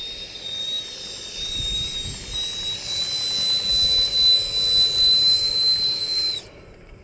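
A miniature steam whistle on a model steamboat blowing one long, shrill blast over hissing steam, its pitch creeping slightly upward. It cuts off sharply about six and a half seconds in, leaving a short fading hiss.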